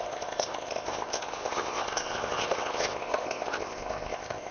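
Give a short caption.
Small battery-powered gear motor of a homemade RC toy tractor running, its wheels and trolley rolling and rattling on concrete. It grows louder as the tractor passes close.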